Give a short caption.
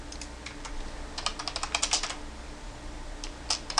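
Computer keyboard typing: quick runs of keystrokes in several bursts, with short pauses between them.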